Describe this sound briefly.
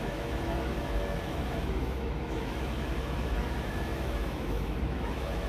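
Large-format inkjet printer running while it prints a flex banner: a steady machine hum of fans and drive.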